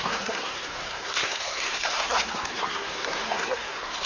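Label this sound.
waves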